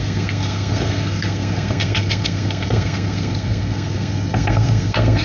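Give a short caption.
A wooden spoon gently stirring thick curry in a stainless steel saucepan: scattered light taps, clicks and scrapes against the pan and through the sauce.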